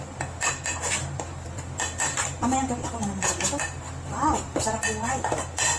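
Kitchen utensils and dishware clinking and clattering irregularly as they are handled at a counter, over a steady low hum.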